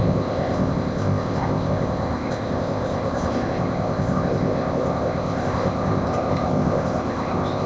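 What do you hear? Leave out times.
Interior running noise of an Edinburgh CAF Urbos 3 tram in motion: a steady rumble of wheels on rail, with faint high steady whines and occasional light ticks.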